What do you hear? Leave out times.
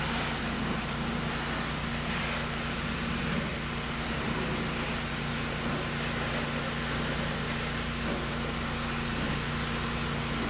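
A pressure washer running steadily: a steady engine drone under a continuous hiss of high-pressure water spray against a semi-truck tractor.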